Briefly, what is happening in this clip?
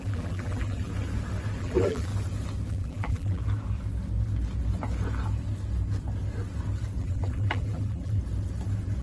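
Thick paneer and fenugreek gravy bubbling in a non-stick pan at a simmer, over a steady low hum.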